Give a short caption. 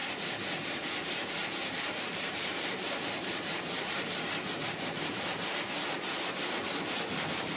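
Hand block sanding of cured body filler on the steel rear panel of a 1966 Ford F100 cab, feathering the filler's edges. The back-and-forth strokes are steady.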